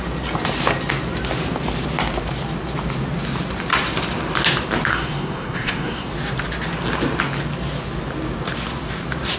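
A sheet of paper being folded and creased by hand on a tabletop: soft rustles with a few sharp crinkles and taps, over a faint steady hum.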